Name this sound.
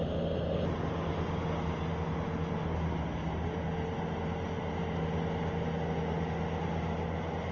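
skid-steer loader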